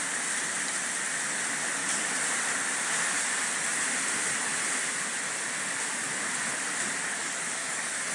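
Heavy downpour with hail falling in it, a steady dense rush of rain that does not let up.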